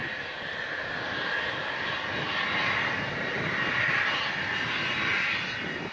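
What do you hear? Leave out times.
Cessna Citation XLS business jet's twin Pratt & Whitney Canada PW545B turbofans at taxi power.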